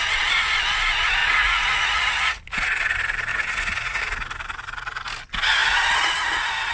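Radio-controlled tracked truck driving over loose sand: a steady whine from its electric motors and gearboxes with the plastic tracks scraping and rattling. The sound cuts out briefly twice.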